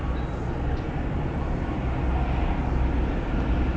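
Steady city-street background noise: a low rumble of distant traffic, growing slightly louder in the second half.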